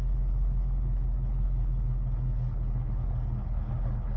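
Steady low drone of a Kenworth T880 semi's Cummins diesel engine, with road and tyre noise, heard from inside the cab while cruising at highway speed.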